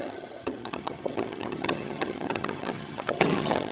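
Light clicks and taps of footsteps and handling while stepping through a doorway out onto a balcony, with one heavier thump about three and a half seconds in.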